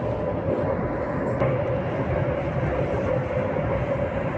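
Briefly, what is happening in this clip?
Delhi Metro airport-line train running, heard from inside the carriage: a steady rumble with a steady mid-pitched whine.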